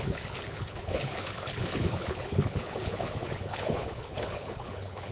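Hooked bass thrashing at the surface of a pond: a burst of splashing that starts suddenly and goes on in repeated splashes for about four seconds, then eases off.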